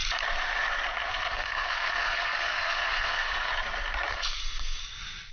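Steady, muffled rush of snow and wind on a skier's head-mounted camera as the skier falls and slides through the snow, with a few faint scrapes and knocks. It turns quieter about four and a half seconds in.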